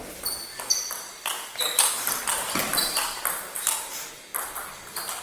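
Table tennis rally: the ball clicking sharply off paddles and the table about twice a second, some hits carrying a brief high ping, with one louder hit near the end.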